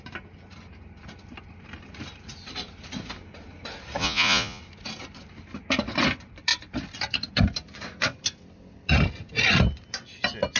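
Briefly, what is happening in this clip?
Thin aluminum tile-replacement flashing scraping and rattling against roof tiles as it is slid and shifted into place under them, with scattered sharp knocks and clicks between quieter stretches.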